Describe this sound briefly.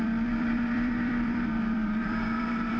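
BMW S1000RR superbike's inline-four engine running hard on track, heard from on the bike with wind rushing past. The engine note holds fairly steady through a long corner.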